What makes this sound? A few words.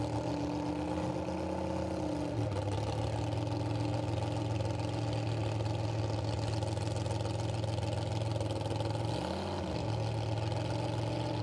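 truck engine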